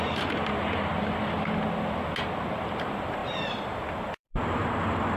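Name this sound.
PVC pipe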